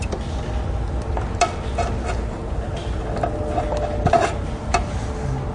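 Handheld wire stripper cutting and pulling insulation off the ends of an automotive wire: a few sharp clicks, the loudest about a second in, two more near the end, with faint handling noise between them.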